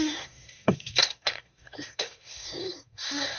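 Breathy, whispery noise with a few short sharp clicks and taps, and brief murmured voice sounds.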